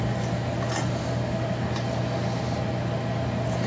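Steady motor hum with a constant low tone, and a couple of faint clicks about one and two seconds in as a large tap is turned by hand in a cylinder's plug hole.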